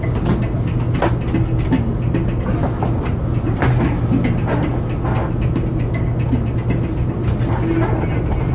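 Irregular clicks of a computer mouse and keyboard, one or two a second, over a steady low electrical hum.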